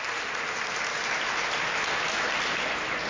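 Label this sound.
audience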